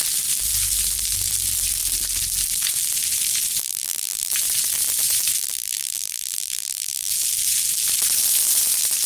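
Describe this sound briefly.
Many fireworks crackling and banging at once, layered into a dense, continuous crackling hiss. It grows steadily louder and thicker.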